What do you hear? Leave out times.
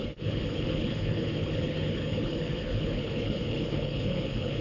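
Steady rush of air around a Mini Nimbus sailplane's canopy and fuselage, heard from inside the cockpit in gliding flight.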